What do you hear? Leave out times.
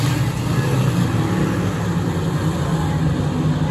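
Dirt-track Limited Sportsman modified race cars running at speed in a feature race, their engines making a steady, loud drone.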